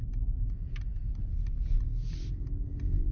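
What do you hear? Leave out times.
Low, steady rumble of the Mercedes-AMG CLS 53 heard from inside the cabin as it drives slowly through a turn: its 3-litre inline-six and the tyres on the road. Light regular ticking runs through it, the turn signal for the right turn.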